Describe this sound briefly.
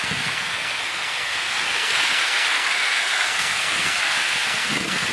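A dense crowd of feeding catfish churning and splashing at a pond's surface.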